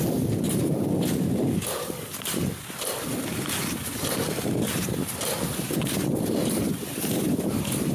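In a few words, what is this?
wind noise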